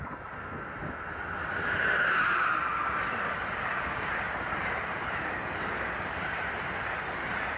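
Amtrak Northeast Regional passenger train passing close by at speed: a loud, steady rush of wheels on rail and moving coaches. It swells to its loudest about one and a half seconds in as the head end goes by, then holds steady as the coaches stream past.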